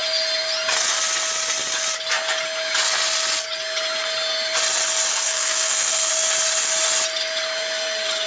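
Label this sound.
welding arc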